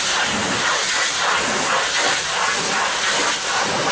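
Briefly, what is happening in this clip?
Pressure washer lance jetting water onto the steel bodywork of a concrete mixer truck, a steady hiss of spray striking the metal.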